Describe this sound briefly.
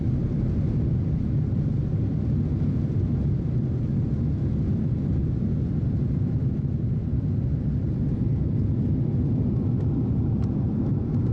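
Boeing 767's twin jet engines at takeoff thrust, heard from inside the passenger cabin during the takeoff roll and climb-out: a loud, steady, low-pitched noise that does not let up.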